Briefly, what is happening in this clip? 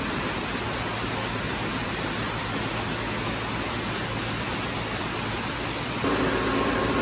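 Heavy earthmoving machinery running: a steady, noisy diesel engine drone.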